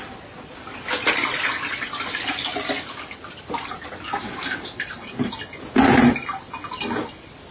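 Water dripping and trickling off a wet, freshly rinsed fabric hat as it is lifted from the rinse bucket onto a towel, with one short thump about five and a half seconds in.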